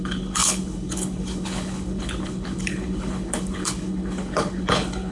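Crisp tortilla chips being bitten and chewed close to the microphone: a run of short, sharp crunches, with louder bites about half a second in and near the end.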